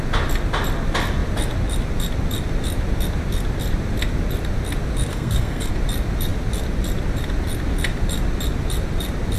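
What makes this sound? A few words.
ratchet wrench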